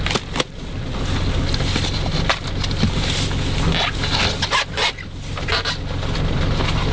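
Sailboat's inboard diesel engine idling steadily, with wind on the microphone and a few short knocks from lines and gear on deck.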